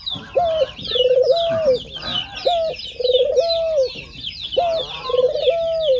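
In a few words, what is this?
dove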